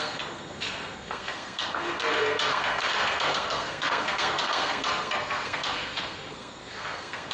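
Chalk on a chalkboard as equations are written by hand: a run of sharp, irregular taps, several a second, with short scratchy strokes between them.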